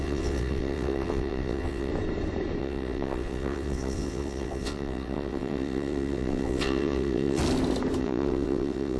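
Steady rushing wind and rumble around a space shuttle solid rocket booster descending under its three main parachutes. A few sharp snaps come through, the strongest about seven seconds in.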